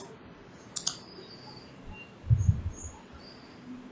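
Two computer mouse clicks, about a second apart, followed by a short, low muffled rumble about two and a half seconds in, the loudest sound here.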